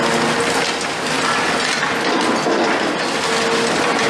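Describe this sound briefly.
Hydraulic demolition crusher on a CAT 336F long-front excavator biting into a concrete floor slab: irregular cracking and crunching of breaking concrete with debris falling, over the steady hum of the excavator's engine and hydraulics.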